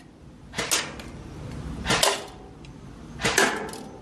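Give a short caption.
Lancer Tactical M4 CQBR airsoft electric gun.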